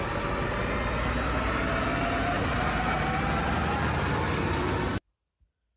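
A large vehicle engine running steadily with a deep rumble, its pitch rising slowly. It cuts off abruptly about five seconds in.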